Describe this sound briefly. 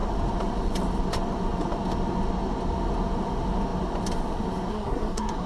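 Car's engine and road noise heard from inside the cabin, a steady hum.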